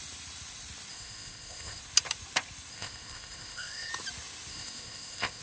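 Steaks sizzling on a wire grill grate over hot charcoal, with a few sharp clicks of metal tongs against the grate as the meat is turned: two a little past one and a half seconds in and two more near the end.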